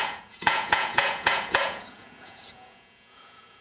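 A steel intake valve tapped repeatedly against its freshly re-cut seat in a cast-iron cylinder head: about six sharp metallic clicks in under two seconds, striking the valve on the seat to print where the seat contacts the valve face.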